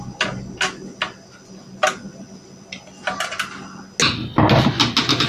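A screwdriver clicking sharply on the screws of a diaphragm pump's metal head cover in a GOMCO 3060 suction machine as the head is fastened back on, a handful of separate ticks. About four seconds in comes a louder run of rapid clicks and clatter.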